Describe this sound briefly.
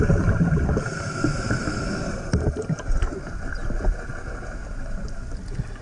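Scuba diver breathing through a regulator underwater.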